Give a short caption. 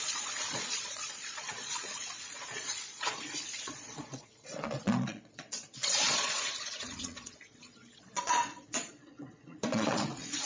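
Cold water running from a kitchen tap into a saucepan of rice noodles in a stainless steel sink as hands rinse the noodles, with clinks of the pan. The stream breaks off briefly several times.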